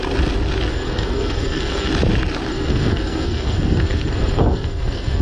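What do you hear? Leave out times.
Wind buffeting the microphone of a camera on a moving bicycle, mixed with the rolling noise of the tyres on the path. The sound is a steady, dense rush.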